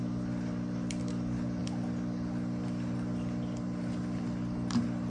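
A few faint clicks of small pebbles being set by hand into a plastic cup around a plant stem, over a steady low hum.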